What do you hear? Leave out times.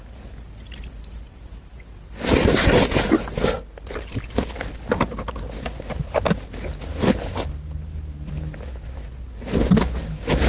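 Snow crunching and scraping in irregular bursts, as snow is cut, handled and packed into igloo blocks.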